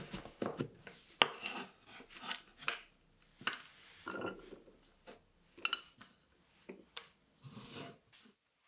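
A kitchen knife cutting milk chocolate bars on a wooden cutting board: irregular crunching cuts and knocks of the blade on the wood, with rasping scrapes across the board. It cuts off suddenly near the end.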